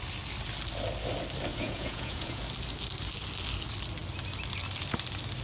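Water gushing from a pipe and splashing onto bare dirt as it fills a hollow in the ground, with a crackly spatter over a steady low hum.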